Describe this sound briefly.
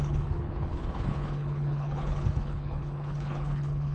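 Church bell swinging in full peal.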